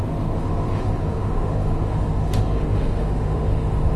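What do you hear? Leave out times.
Class 399 Citylink tram-train running along the track, heard from inside at the front.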